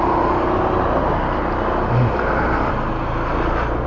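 Honda ADV150 scooter's single-cylinder engine and automatic belt drive running as it pulls away at low speed, a steady, quiet hum heard from the rider's seat.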